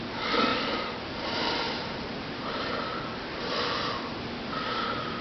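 A person breathing in soft, rhythmic breaths, about one a second. Each breath is a short hissy swell with a faint whistle in it.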